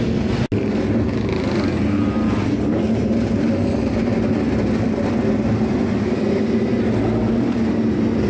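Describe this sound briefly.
Ducati Desmosedici GP3 990 cc V4 MotoGP race engine running on its open racing exhausts, held at a steady idle while it warms up.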